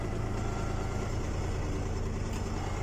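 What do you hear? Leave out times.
SAME Explorer 50 tractor's diesel engine running steadily, heard from inside the cab as the tractor is driven slowly with the engine still cold after three months standing.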